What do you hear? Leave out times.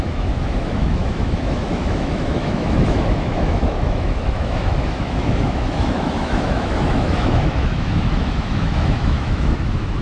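Ocean surf breaking and washing up the beach, a continuous rushing that swells and eases with the waves, with wind rumbling on the microphone.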